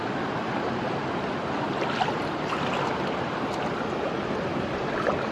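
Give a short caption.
Steady rush of a shallow stream, with a few small splashes and knocks as hands grope along the bottom in the shallows for snails.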